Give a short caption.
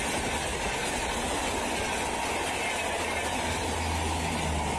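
An Indian Railways passenger train of LHB coaches passes close at speed behind a WAP-7 electric locomotive, its wheels running steady and loud on the rails.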